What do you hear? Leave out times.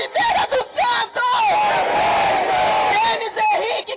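A crowd of protesters chanting and shouting together. Many voices rise and fall in long calls, with no break.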